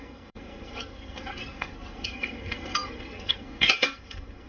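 Light metallic clinks and clicks of a metal squirrel-cage blower wheel being handled and slid onto a furnace inducer motor's shaft, with a sharper pair of clicks about four seconds in.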